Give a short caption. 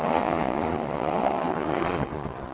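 Metro-North commuter train coaches rolling past close by: a steady rumble of steel wheels on the rails.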